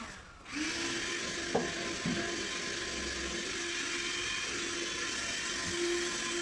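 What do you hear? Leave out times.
Handheld vacuum cleaner running with a steady motor whine.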